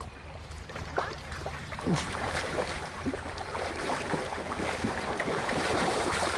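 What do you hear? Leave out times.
Shallow river water splashing under the legs of a wading Greater Swiss Mountain Dog and a wading person.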